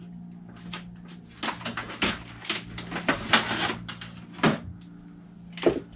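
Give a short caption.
Irregular clicks, knocks and rattles from a quick-release bar clamp being worked onto the edge of a thin aluminium sheet on a metal bench, the sheet rattling against the bench top.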